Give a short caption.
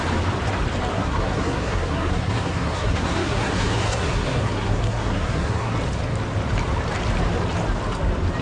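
Ocean surf washing onto a beach, with wind buffeting the microphone as a steady low rumble.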